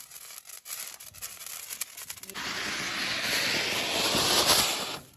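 Ground fountain (anar) firework spraying sparks with a loud, steady hissing rush that starts about halfway through, grows louder, and stops abruptly near the end. Before it there is the faint crackle of a handheld sparkler.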